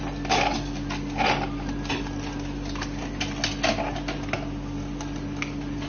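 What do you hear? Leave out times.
Hard plastic body parts of a battery-operated ride-on toy motorcycle being handled and fitted together: scattered clicks and knocks.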